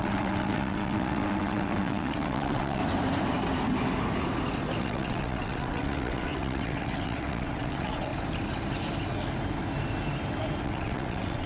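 Truck-mounted crane's engine running steadily while the boom holds a heavy pot on the hook. A steady hum in its note drops away about two and a half seconds in, leaving an even engine rumble.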